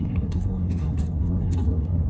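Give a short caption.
A person chewing a mouthful of pizza close to the microphone: irregular soft clicks and crunches from the mouth, over a steady low rumble inside the car.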